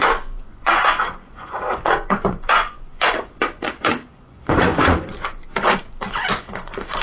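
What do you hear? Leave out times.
Hands unpacking a 2014 Upper Deck Exquisite Golf trading-card box: cardboard sliding and scraping, clear plastic wrap crinkling and tearing, and a few sharp knocks of the box against the table, in irregular bursts.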